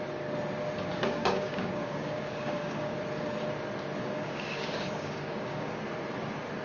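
Charcoal extrusion press running steadily as it pushes charcoal sticks out of its die, a continuous mechanical noise with a constant tone through it. A couple of sharp knocks sound about a second in.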